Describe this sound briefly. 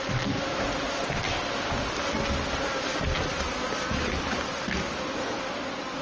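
A flying insect buzzing steadily.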